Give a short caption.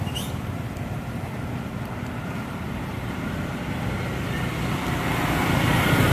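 Road traffic: several motor vehicles pass one after another, each engine sound swelling and fading.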